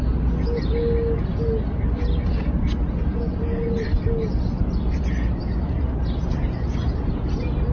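Doves cooing, a string of short, low, steady coo notes repeated every second or so, with small birds chirping over a steady low rumble.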